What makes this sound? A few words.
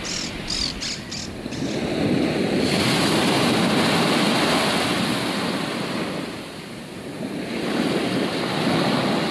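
ocean waves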